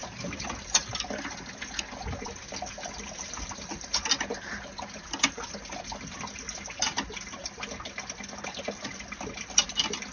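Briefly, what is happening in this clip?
Cooling water draining out of an opened drain port on a PCM marine engine, a steady trickle.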